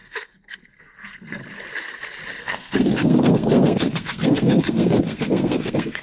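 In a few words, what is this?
water sloshing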